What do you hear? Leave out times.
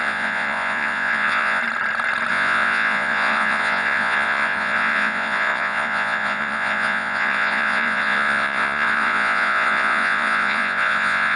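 Maytag Model 72 twin-cylinder two-stroke washing-machine engine running steadily at an even pitch as it powers a homemade motor bicycle along. It is heard close up through a cheap action camera's microphone mounted beside the engine.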